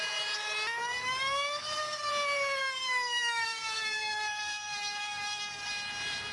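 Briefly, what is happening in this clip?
F3D pylon-racing model plane's IR 40 two-stroke glow engine running at a very high, whining pitch as the plane flies past.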